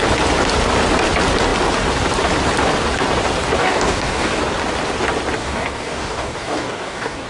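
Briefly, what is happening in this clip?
Steady rain falling.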